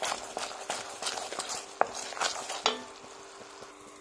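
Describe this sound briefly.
Wooden spoon stirring boiling sugar-and-water syrup in a stainless steel pot, clicking and scraping against the metal, over the fizzing of the bubbling syrup as it cooks down toward caramel.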